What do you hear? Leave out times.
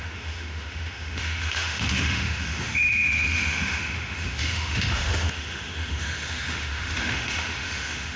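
Ice hockey play.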